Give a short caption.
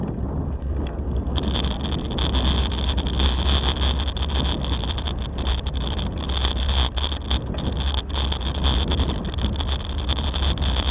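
Bicycle rolling over cobblestone paving, a continuous rumble with dense rattling and knocking from the bumpy stones, and wind buffeting the microphone.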